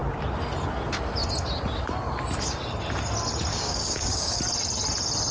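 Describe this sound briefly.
Footsteps on a dirt forest path, with scattered clicks and snaps of twigs and brush as people walk through undergrowth.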